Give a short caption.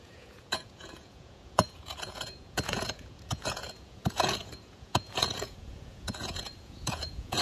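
Short-handled digging pick chopping into dry soil over and over.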